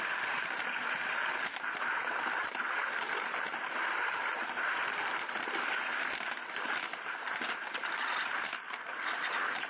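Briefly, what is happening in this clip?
Roundhouse Millie live steam model locomotive running: a steady hiss of steam with a continual crackling rattle of its wheels on the track.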